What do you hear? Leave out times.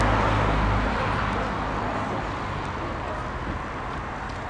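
Road traffic noise, with one vehicle passing close by.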